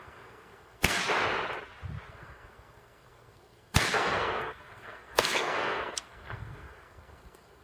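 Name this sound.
pistol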